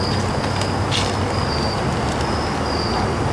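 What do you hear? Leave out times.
Insects trilling in a steady run of short high-pitched pulses over a low hiss.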